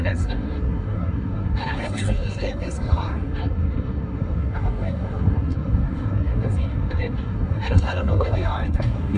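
Car cabin road and engine noise while driving, a steady low rumble throughout, with a woman's voice coming in briefly a few times.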